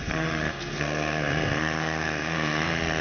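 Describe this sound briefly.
Small motorcycles racing on a grass course, their engines buzzing and revving, the pitch rising and falling as the riders accelerate and ease off around the turns.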